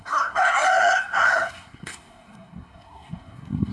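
A rooster crowing once: a single loud call lasting about a second and a half, with a short break partway through. A few low thumps follow near the end.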